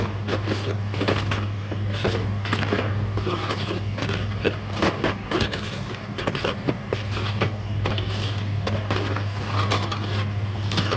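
Hot Wheels blister-pack cards being flipped through and knocked against each other and the cardboard display: a run of irregular clicks, clacks and crinkles of plastic and card. Under it, a refrigerator's steady low hum.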